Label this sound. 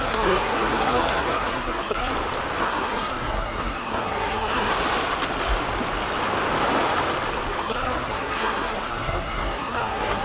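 hull wash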